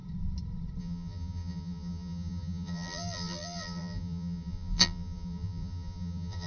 yard window - rain drops, glass bowl, plates and cups